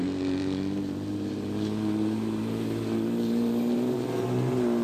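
Ram heavy-duty pickup's Cummins turbo-diesel running at full throttle under heavy load as it drags a pulling sled. Its pitch creeps up in the middle and begins to fall near the end as the throttle comes off.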